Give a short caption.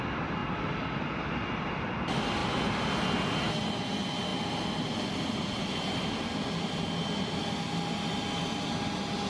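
Dassault Falcon 8X business jet's three tail-mounted jet engines running at taxi power: a steady high whine over a dense rumble. The sound shifts abruptly several times as one take gives way to the next.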